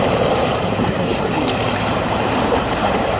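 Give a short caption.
Small sea waves lapping and washing against a stone shore.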